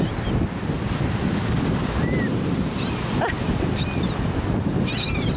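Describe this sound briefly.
A flock of gulls calling overhead: short, high squawks coming again and again, several in quick runs, over the steady rumble of breaking surf.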